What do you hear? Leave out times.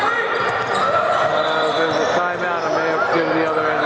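A basketball being dribbled on a hardwood gym floor during a game, with the voices of players and onlookers carrying through the echoing hall.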